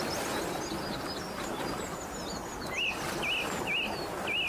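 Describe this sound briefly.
Small birds chirping.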